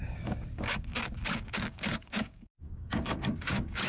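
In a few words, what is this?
impact driver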